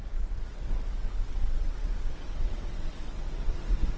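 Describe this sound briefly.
City street traffic noise: a steady, uneven low rumble of car engines and road noise.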